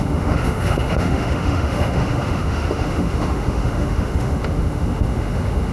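Steady low rumble of a boat motor running on the water, with a couple of faint clicks.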